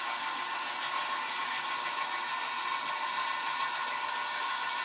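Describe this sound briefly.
Bandsaw with a half-inch, 4-tooth skip-tooth blade running steadily and cutting through a piece of poplar, slightly louder as the blade enters the wood.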